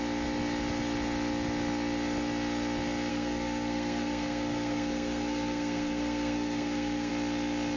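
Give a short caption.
Craftsman air compressor running steadily at an even pitch, its pump building pressure in the tank.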